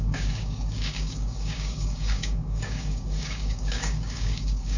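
A hand squeezing and kneading raw minced beef with seasoning and cornstarch in a stainless steel bowl: soft, irregular wet squishes and smacks.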